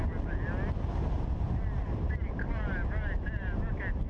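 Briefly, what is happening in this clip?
Loud, steady wind rushing over the camera microphone of a paraglider in flight.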